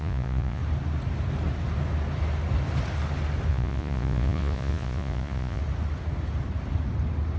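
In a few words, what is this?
waves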